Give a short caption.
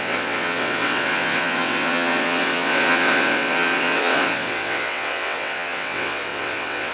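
Honda C90's small single-cylinder four-stroke engine pulling along a dirt track.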